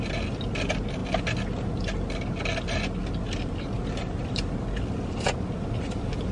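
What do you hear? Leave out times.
A person chewing a mouthful of burrito: faint, irregular wet mouth and lip smacks over a steady low hum of the car cabin.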